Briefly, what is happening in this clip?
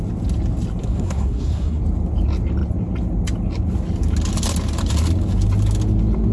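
A man biting and chewing an Italian beef sandwich.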